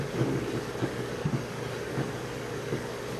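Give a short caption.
Handling noise from a handheld camera being moved in close to an aquarium.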